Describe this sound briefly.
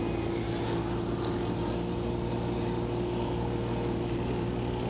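A motor vehicle's engine running steadily while on the move, over a constant low road and wind rumble.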